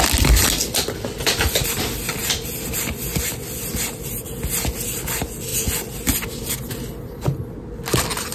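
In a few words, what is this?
card pack wrapper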